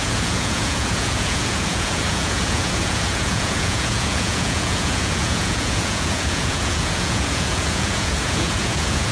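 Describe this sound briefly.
Heavy rain falling steadily, an even hiss.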